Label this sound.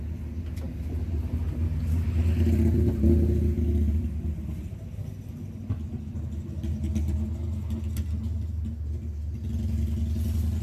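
vehicle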